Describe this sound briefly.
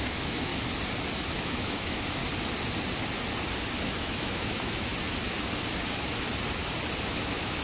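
Steady rushing of a rain-swollen stream in monsoon flood.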